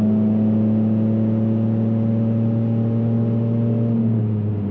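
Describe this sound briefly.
Nissan VQ V6 engine running at a steady cruise, heard from inside the car's cabin as an even low drone.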